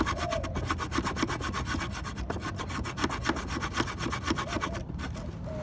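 The small folding saw blade of an Ozark Trail multitool cutting through a weathered wooden stick in rapid back-and-forth strokes, the teeth rasping through the wood and cutting well. The sawing stops about five seconds in.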